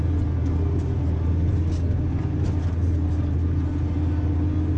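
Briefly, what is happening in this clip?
New Holland tractor engine running steadily with a low drone, heard from inside the cab while driving. Scattered sharp clicks come through over the drone.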